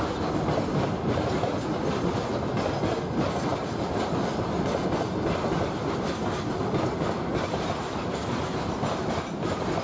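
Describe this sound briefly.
Freight train of covered hopper wagons rolling past at a steady speed: the wheels run over the rails with an even, continuous noise flecked with small clicks.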